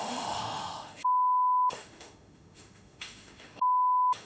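Two censor-style bleeps, each a steady pure tone lasting about two-thirds of a second, the second one about two and a half seconds after the first. Between them there is faint rustling of a paper bag being handled.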